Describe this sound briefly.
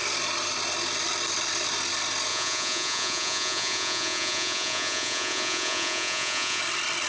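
Spindle gouge cutting a wooden bowl blank spinning on a Neureiter Twister XL lathe at 1300 rpm: a steady rushing hiss of shavings coming off, over a faint hum from the lathe.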